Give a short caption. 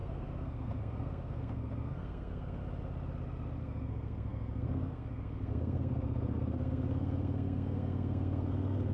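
KTM 1190 Adventure's V-twin engine running through an Akrapovic exhaust on a ride.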